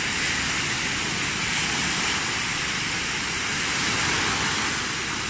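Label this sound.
ocean waves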